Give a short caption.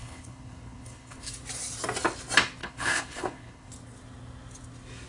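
Hands handling an opened plastic 8-track tape cartridge and its loose tape.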